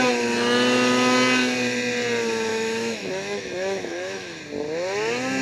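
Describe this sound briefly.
Snowmobile engine running under throttle with a mostly steady note.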